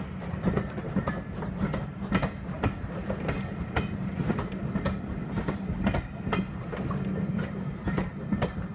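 Wheels of a line of passenger coaches rolling past close by, clicking over the rail joints about twice a second over a steady low rumble.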